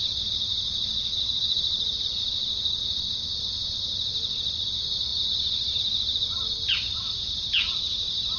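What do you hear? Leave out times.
Steady high-pitched insect drone with birds calling over it.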